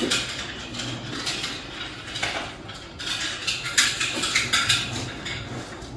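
Light clicking and clattering of small hard objects being handled, scattered irregularly throughout, over a faint low hum.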